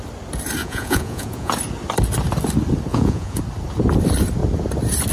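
A flat metal roofing tool scraping and prying under asphalt shingles to break their seal and work the nails loose, with scattered clicks and one sharp snap about one and a half seconds in.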